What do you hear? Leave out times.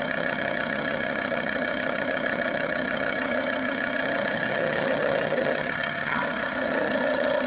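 Volkswagen T4 2.5 TDI five-cylinder diesel engine running under way, heard from under the van with road noise.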